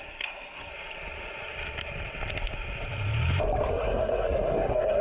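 Underwater sound picked up by a camera below the surface: a low, muffled water hiss with a few sharp clicks. About three and a half seconds in, a louder rushing water noise takes over and keeps building.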